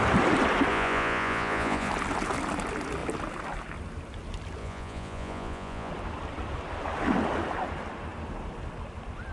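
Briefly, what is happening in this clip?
Sea waves washing in on a rocky, seaweed-covered shore, coming in as a series of swelling surges with a steady wash between them.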